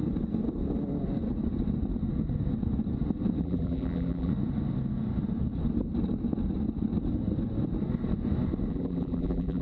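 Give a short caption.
Can-Am Maverick X3 side-by-side's turbocharged three-cylinder engine running under load on a rough dirt trail, heard from inside the open cab along with steady ride noise.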